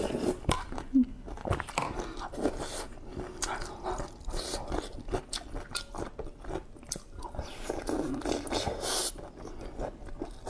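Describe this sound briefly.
Close-miked eating: chewing and slurping spoonfuls of soft tofu in broth.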